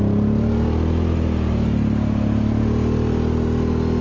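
Side-by-side UTV engine running as the vehicle drives along, heard from the open cab; its pitch wavers slightly in the first second, then holds steady.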